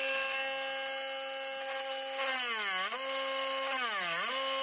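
Handheld rotary tool with a countersink bit whining at steady speed, then three times bogging down in pitch and recovering as the bit is pressed into a hole in a wooden fingerboard deck. Each press adds a loud screech of cutting wood, which is the sign of pressing too hard.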